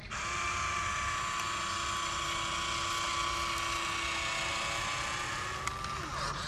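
Electric motor of a Huina RC dump truck's tipper lift whining steadily as it raises the sand-loaded bed. It starts about half a second in and winds down with a falling pitch near the end.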